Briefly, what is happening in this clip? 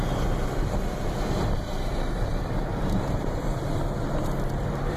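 Engine and road noise from inside the cabin of a moving car: a steady low hum under a rushing noise.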